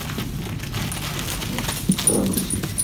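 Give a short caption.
Puppies scuffling over a plush toy in wood shavings, the shavings rustling, with two short low puppy vocalizations.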